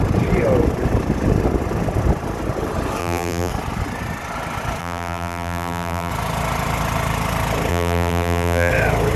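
Golf cart driving along a paved road, its motor running with road noise. The rumble drops about two seconds in, then gradually builds back up.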